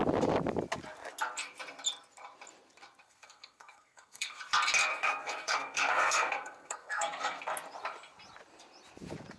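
Metal clinking and scraping as a steel rod and latch on a rusty trailer frame are worked by gloved hands. It starts with a dull rustle, and the clanking is loudest a little after the middle.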